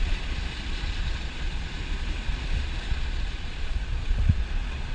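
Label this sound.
ocean surf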